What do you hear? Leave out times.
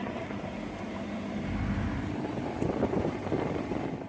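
Pickup truck engine idling with a steady low hum.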